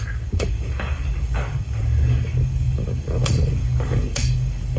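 A few faint, sharp isolated clicks of tool handling, about four spread over a few seconds, over a low steady hum.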